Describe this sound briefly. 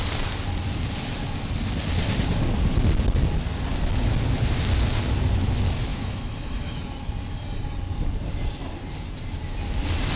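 Double-stack container train's cars rolling past at close range: a loud steady rumble of steel wheels on rail with a hiss over it, swelling and easing a little as the cars go by.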